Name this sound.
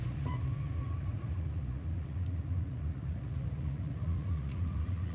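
RC boat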